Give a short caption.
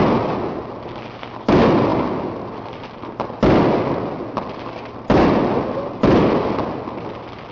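Aerial firework shells bursting overhead.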